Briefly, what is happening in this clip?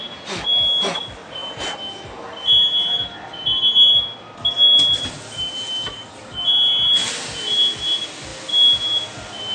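Smoke alarm sounding, set off by smoke from a pan-oil fire: repeated high-pitched beeps in short bursts.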